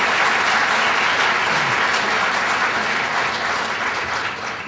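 A large audience applauding, the clapping dying away near the end.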